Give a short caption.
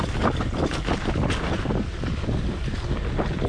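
Wind buffeting the microphone during a mountain bike ride.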